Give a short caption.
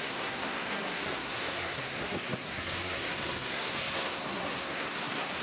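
Ocean surf breaking and washing on a beach, a steady wash of noise.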